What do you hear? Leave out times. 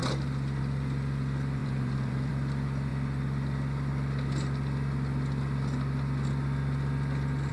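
Kubota BX2360 compact tractor's three-cylinder diesel running at a steady working speed while it mows tall grass with its mid-mount mower, growing gradually louder as it approaches.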